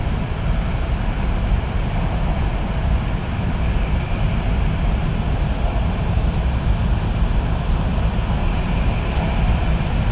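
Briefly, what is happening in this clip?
Steady deep rumble and rushing noise of a Shinkansen train running at speed through the Seikan Tunnel, heard inside the passenger cabin.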